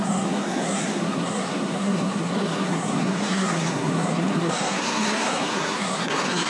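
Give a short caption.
Small waves lapping on a sandy lakeshore, with a steady hiss of water and light wind.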